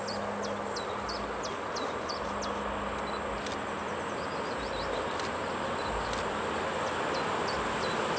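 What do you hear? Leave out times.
Container freight wagons rolling past, a loud steady rush of wheels on rail.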